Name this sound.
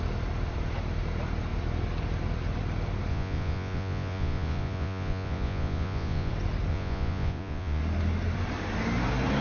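race car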